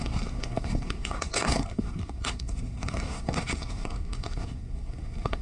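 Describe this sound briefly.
Clear plastic box packaging crinkling and clicking as hands work it open.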